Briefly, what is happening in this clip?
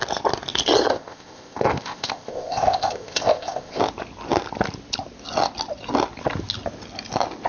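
Close-miked biting and chewing of whole peeled raw lemons and limes, irregular wet crunches and crackles of the pulp and pith.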